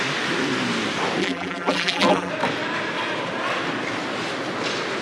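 Ice hockey play: skate blades scraping across the ice over a steady arena hiss, with sharp clacks of sticks and puck, the loudest a quick pair about one and a half seconds in.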